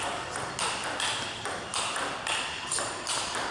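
Table tennis rally: the celluloid ball clicks sharply off the rackets and the table in a quick, even back-and-forth rhythm, about two hits a second.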